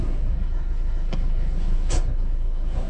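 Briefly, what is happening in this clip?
Van engine and road noise heard from inside the cab while driving: a steady low drone.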